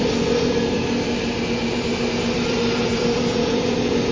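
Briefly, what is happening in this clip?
Wood lathe running with a steady motor hum while a turning tool cuts a taper into a spinning wooden mallet handle, a continuous rushing cut over the hum.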